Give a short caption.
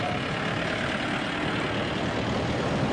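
Police motorcycles riding past in a convoy, their engines running.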